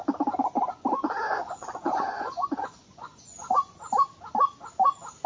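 White-breasted waterhen calling: a fast run of harsh clucking calls for about three seconds, then evenly spaced single calls, about two a second.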